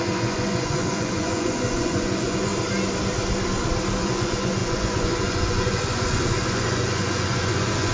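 Dom Dancer fairground ride running at speed: a loud, steady mechanical drone with a held low hum that deepens about six seconds in.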